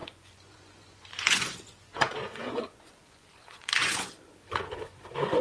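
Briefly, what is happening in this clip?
Cardboard jigsaw puzzle pieces tipped and shaken out of plastic sorting trays into a cardboard box.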